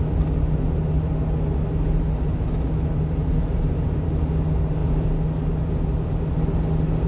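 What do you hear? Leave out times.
Steady engine drone and road rumble inside the cab of a one-ton refrigerated box truck cruising on an expressway.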